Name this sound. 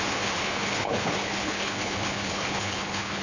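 frying onions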